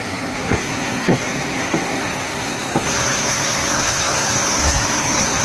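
Steady rush of a waterfall and stream tumbling over boulders, turning brighter and hissier about three seconds in. A few sharp knocks sound over it in the first three seconds.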